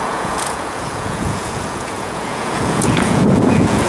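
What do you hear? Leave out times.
A rubber window squeegee blade drawn across a wet glass pane, with wind noise on the microphone.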